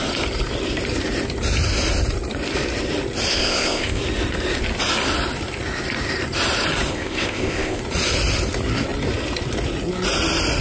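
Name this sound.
breathing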